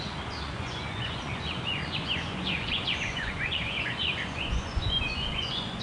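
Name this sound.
birds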